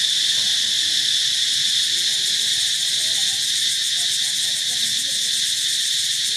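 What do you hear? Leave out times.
A steady, dense chorus of insects: a high-pitched drone that holds without a break.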